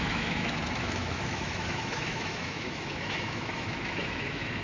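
Steady outdoor street noise: an even wash of traffic sound with no single event standing out.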